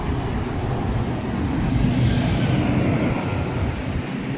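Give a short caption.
Articulated city bus driving past close by.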